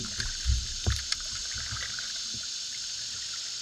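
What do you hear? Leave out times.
A wooden cedar canoe being paddled on a calm river: soft water sounds from the paddle strokes over a steady high hiss.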